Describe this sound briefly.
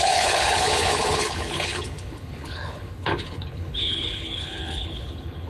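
A woman gagging and retching while scraping her tongue with a wire tongue cleaner, with foamy spitting.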